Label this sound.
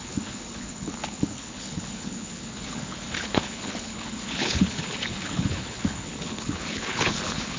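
vegetation rustling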